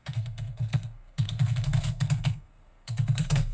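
Typing on a computer keyboard: three quick runs of keystrokes with short pauses between them, the middle run the longest.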